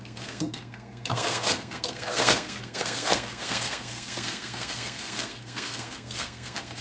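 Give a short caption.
Hand washing at a small sink: water from the tap splashing while soapy hands are rubbed and scrubbed together.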